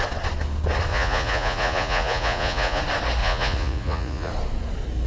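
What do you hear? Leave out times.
Palms rolling a strand of semolina pasta dough back and forth on a floured wooden board, a soft dry rubbing swish in spells with brief pauses.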